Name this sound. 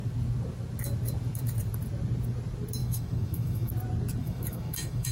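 gun parts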